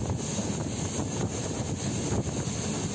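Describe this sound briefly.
Passenger train running at speed, heard from inside the coach at an open window: a steady rumble of wheels on the track mixed with wind rushing past the microphone.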